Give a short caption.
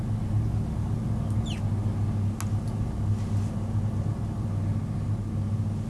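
Steady low hum through a quiet room.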